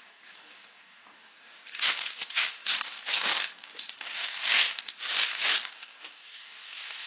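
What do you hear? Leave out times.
A large cardboard shipping box and its plastic wrapping being cut and torn open.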